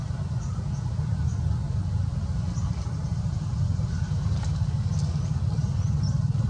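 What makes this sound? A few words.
rumble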